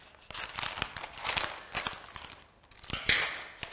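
Scissors snipping through a plastic bag of frozen sardines in a run of irregular clicks, then the bag's plastic crinkling in a short rustle as it is lifted, a little after three seconds in.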